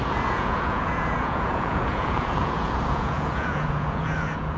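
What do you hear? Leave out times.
City street noise from a moving bicycle: steady wind and traffic rush.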